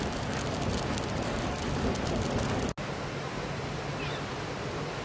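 Split-log wood fire crackling, with sharp pops, over a steady rushing hiss. The sound cuts out for an instant about two and a half seconds in, then the hiss goes on with fewer pops.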